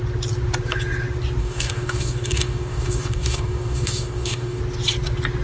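Small paper tags and cards being handled and flicked through by hand: soft, scattered rustles and taps, with one sharper click about three and a half seconds in, over a faint steady hum.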